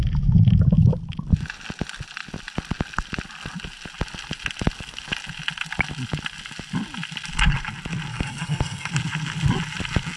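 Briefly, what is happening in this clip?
Underwater sound through a camera housing over a coral reef.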